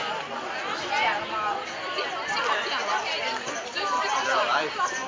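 Indistinct chatter: several voices talking and calling at once, with none standing out clearly.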